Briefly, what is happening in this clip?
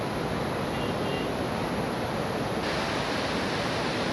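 Godavari River in flood: fast floodwater rushing and churning, a steady, even rush of water noise.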